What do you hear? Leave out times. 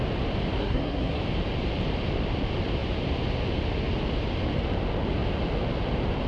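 Steady, loud rush of airflow over a wing-mounted camera's microphone on a glider in flight, an even roar with no breaks.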